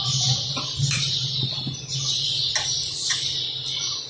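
A spoon clinking lightly against a wine glass three times as custard is spooned in: short, faint ticks about a second in and twice near the end.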